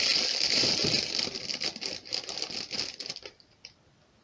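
Thin clear plastic bag crinkling and crackling as it is pulled open by hand, loudest about a second in, stopping about three and a half seconds in.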